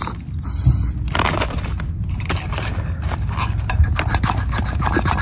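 Hand-held brake bleeder vacuum pump being squeezed over and over: a quick series of clicks with short squeaks. It is drawing vacuum on a Mercedes 190E heater box's HVAC vacuum actuator to test whether the actuator holds vacuum.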